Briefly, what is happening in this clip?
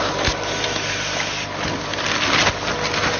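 Automatic cable tie machine and packing-line machinery running.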